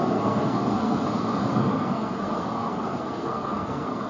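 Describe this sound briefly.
Keihan 7200-series electric commuter train pulling out of an underground station past the listener.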